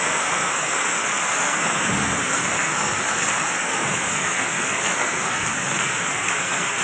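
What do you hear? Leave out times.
Hailstorm: heavy rain mixed with small hailstones falling steadily on a dirt road, a dense, even hiss.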